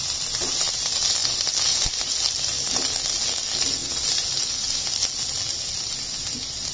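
Sliced onions sizzling in hot oil in a pan, a steady high hiss with faint crackles.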